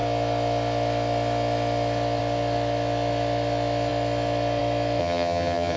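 Small air compressor running steadily, a constant motor hum, building its tank pressure back up between blowout cycles.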